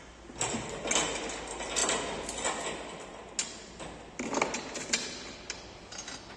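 Heavy steel pulling chain rattling and clinking against metal as it is handled and hooked onto a clamp on a truck cab's door pillar, with several sharp metallic knocks.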